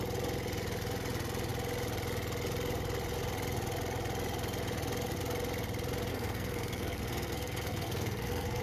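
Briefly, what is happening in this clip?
Cub Cadet 122 garden tractor engine running steadily under load as it drags a weight-transfer pulling sled, with no change in pitch or level.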